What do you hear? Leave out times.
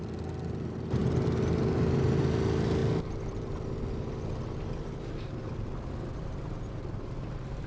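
A motor vehicle's engine running steadily with a low rumble.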